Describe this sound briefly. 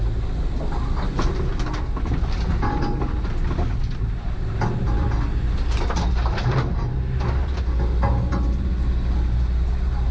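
Land Rover Defender driving slowly along a rutted dirt track: a steady low engine rumble with occasional knocks and rattles from the rough ground.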